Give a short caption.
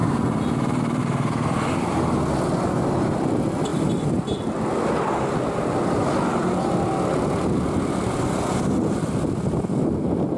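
Motorcycle ride: a small motorcycle engine runs under steady road and wind noise, its pitch rising and falling a few times as it speeds up and eases off.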